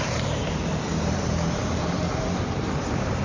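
Road traffic on a city street: a steady low rumble of passing cars.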